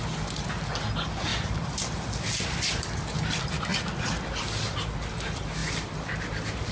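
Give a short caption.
A husky and a small Maltese-Shih Tzu play-wrestling: scuffling with scattered short, sharp clicks and rustles.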